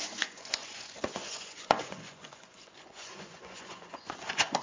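Plastic shrink-wrap crinkling on a sealed trading-card box as it is unwrapped and handled, with scattered sharp clicks and taps of the cardboard box; the loudest snap comes about two seconds in, and a quick run of crackles near the end.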